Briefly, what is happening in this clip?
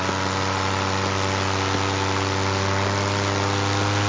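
Paramotor engine and propeller throttling up.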